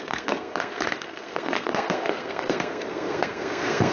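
Aerial fireworks going off: a quick, irregular run of sharp bangs and crackles.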